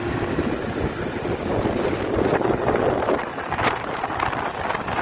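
Sonalika 60 RX turbo-intercooled diesel tractor running steadily under load as its rotavator churns through a flooded rice paddy, with wind buffeting the microphone.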